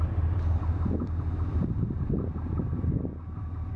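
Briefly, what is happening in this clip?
GE B23-7 diesel locomotive running as it approaches at the head of a passenger train.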